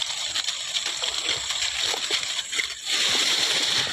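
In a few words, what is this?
rustling foliage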